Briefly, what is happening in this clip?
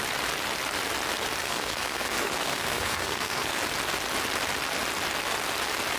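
Steady rain falling, an even hiss that never pauses.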